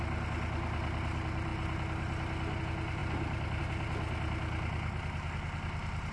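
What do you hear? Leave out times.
Tractor diesel engine running steadily while its mounted hydraulic crane lifts a field-railway track panel; the engine note shifts a few times as the hydraulics take load.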